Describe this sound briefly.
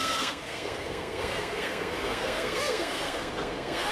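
Several RC drift cars' electric motors whining, their pitch rising and falling in short arcs as the throttle is worked, over a steady hiss.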